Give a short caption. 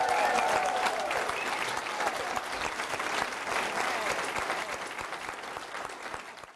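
Large seated audience applauding.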